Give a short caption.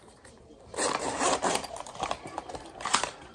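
Close-up handling of a canvas tote bag and a fabric pencil case: rustling cloth and small clicks and taps of the items.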